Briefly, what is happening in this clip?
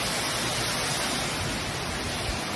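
Steady rush of floodwater and mud pouring through a wall broken open by a landslide.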